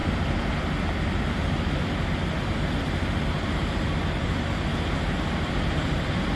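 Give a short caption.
Heavy diesel engines of an excavator and dump trucks running steadily.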